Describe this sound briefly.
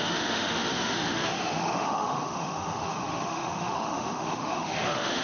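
Handheld gas torch burning with a steady hiss, its blue flame played over soft clay to stiffen it toward leather hard.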